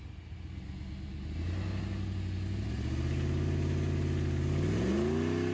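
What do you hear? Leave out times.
Ram 1500 pickup's engine revving hard in two long rising and falling pulls as it tries a burnout on ice, its wheels spinning.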